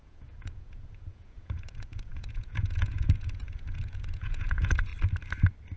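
Mountain bike descending a rough dirt trail at speed: wind rumble on the microphone with frequent clicks and knocks as the bike rattles over bumps and roots, getting louder from about one and a half seconds in.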